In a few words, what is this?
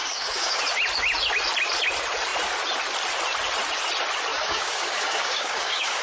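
birds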